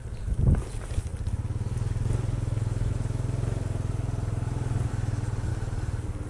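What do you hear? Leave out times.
Small motorcycle's engine running steadily as it rides along a road, with wind buffeting the microphone in an uneven low rumble.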